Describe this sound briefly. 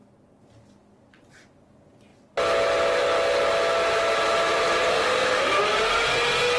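Wood lathe spinning a turned wooden handle, running with a steady whine and hiss while sandpaper is held against the wood.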